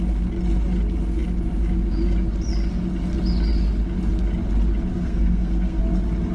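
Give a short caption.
Steady low mechanical hum of outdoor street ambience over a deep rumble, typical of an idling vehicle engine nearby.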